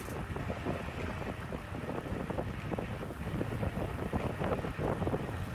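Wind buffeting the microphone of a camera carried on a moving road bike, a steady rough rush with a louder swell near the end.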